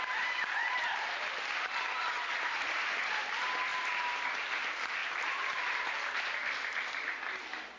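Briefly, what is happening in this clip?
Crowd applauding steadily, with a few scattered voices over the clapping.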